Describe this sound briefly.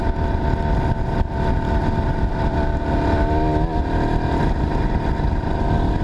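Two-stroke Chinese 'China girl' tightcase bicycle engine with a 21 mm PHBG carburettor running under load.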